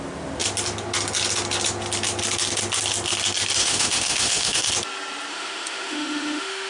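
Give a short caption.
Powdered seasoning being shaken out of a small packet onto corn dogs.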